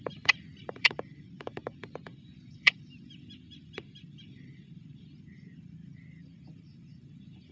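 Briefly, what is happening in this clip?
Rice-field ambience.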